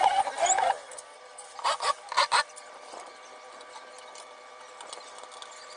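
Corded electric drill whining into laminated plywood for about a second, its pitch sliding up and down with the trigger, then two short loud bursts about two seconds in, followed by a faint steady hum.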